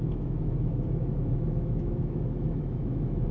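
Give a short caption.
Tractor engine running steadily under load, heard from inside the cab as a constant low drone.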